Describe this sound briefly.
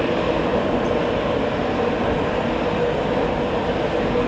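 Hopper wagons of a freight train rolling past on the track.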